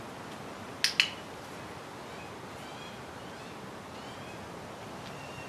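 Handheld training clicker pressed once about a second in, giving a sharp two-part click. The click is the marker signal telling the horse that touching the target was right.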